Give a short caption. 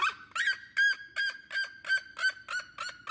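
Red-legged seriema singing.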